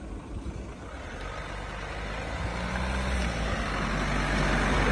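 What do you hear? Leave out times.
A vehicle drawing near, with a steady low engine hum under a rushing noise that grows louder.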